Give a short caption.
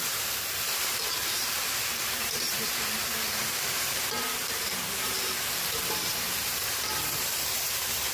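Bean sprouts and mustard greens sizzling in a hot aluminium wok while a metal spatula stirs them, with occasional sharp clacks and scrapes of the spatula on the pan.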